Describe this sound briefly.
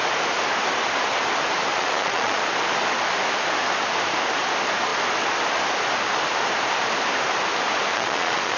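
River rapids rushing over and between rocks, a steady unbroken wash of water noise.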